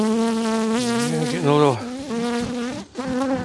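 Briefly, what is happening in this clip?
Honeybees buzzing around an open hive.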